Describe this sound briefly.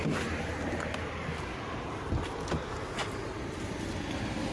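A few short knocks and bumps.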